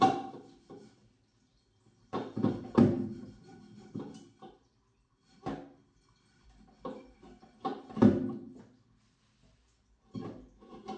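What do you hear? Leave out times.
A metal pot being scrubbed with a sponge and handled in a stainless steel sink.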